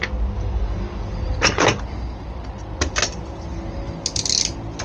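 Small metal lighter parts clicking and tapping as they are handled and set down on a hard work surface: a handful of short, sharp clicks, a close pair about two seconds in. A brief rustle comes about halfway through the second half.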